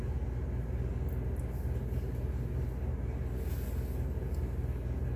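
A steady low hum that keeps an even level throughout, with no distinct events over it.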